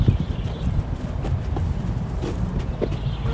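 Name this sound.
outdoor ambience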